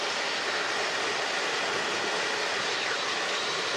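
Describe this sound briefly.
Steady drone of a light helicopter's engine and rotors inside the cockpit in level cruise flight, with faint steady whines over the noise.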